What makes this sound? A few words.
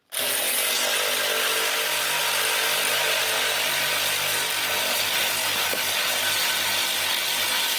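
power ratchet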